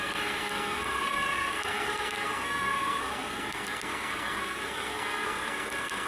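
Street traffic with a faint two-tone emergency-vehicle siren (German Martinshorn) from the departing rescue vehicles, its tones switching back and forth in pitch. A few sharp clicks in the second half.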